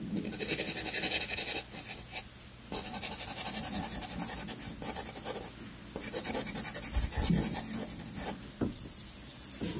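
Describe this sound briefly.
Pastel pencil scratching over textured paper in faint stretches of quick shading strokes, with short pauses between them and a few soft knocks.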